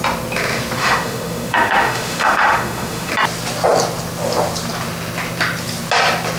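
Short clinks and knocks of dishes and utensils being handled on a kitchen counter during appetizer plating, about six separate taps, the loudest near the end.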